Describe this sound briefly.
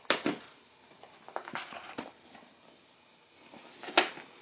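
A cardboard drone retail box being picked up, turned and opened by hand.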